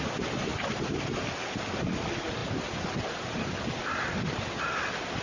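Wind buffeting an outdoor microphone: a steady hiss with irregular low rumbling gusts, and a brief sharp sound about a second in.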